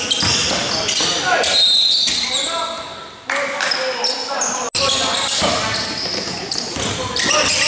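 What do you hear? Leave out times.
Sounds of a basketball game in a gym: the ball bouncing on the hardwood floor, players' voices calling out, and brief high sneaker squeaks, all echoing in the hall.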